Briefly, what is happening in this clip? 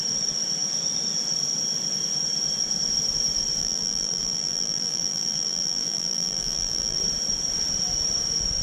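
Insects droning in one steady, unbroken high-pitched tone.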